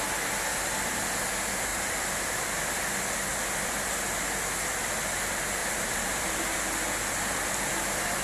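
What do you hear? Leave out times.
Steady rain falling, an even hiss with no breaks or single events.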